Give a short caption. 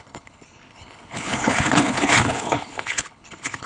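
Fallen leaves and twigs rustling and crackling as a hand pushes through them at the edge of a shallow creek, in two bursts.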